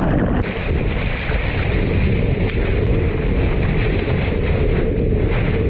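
Ocean water rushing and splashing around a surfboard with wind buffeting an action camera's microphone as a wave is ridden, a steady churning noise throughout.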